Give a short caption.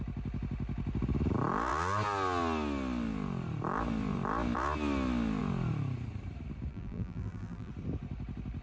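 Honda CBR250RR (MC51) 249 cc parallel-twin engine through a Moriwaki slip-on muffler with an SP Tadao Power Box pipe, idling just after starting and being blipped with the throttle.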